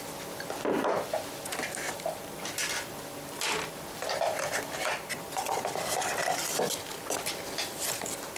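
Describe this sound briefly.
Thin black sticks and a small white box handled on a wooden desk: separate light knocks and taps.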